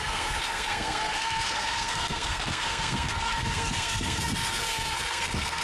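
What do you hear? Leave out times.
Several electric RC racing boats running at speed around the course, giving a steady high whine.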